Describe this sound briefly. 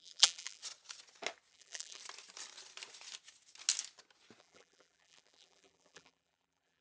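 Brown paper band being torn off a stack of cardboard game boards.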